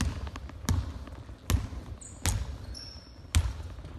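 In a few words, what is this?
basketball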